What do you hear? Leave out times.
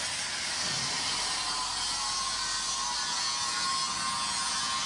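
Steady hissing rush of air from the forge's blower.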